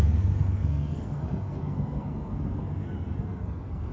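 City street traffic: a motor vehicle passing close by, its low rumble loudest at the start and fading over the first two seconds. Faint voices of people at the street's café tables are heard over the general street noise.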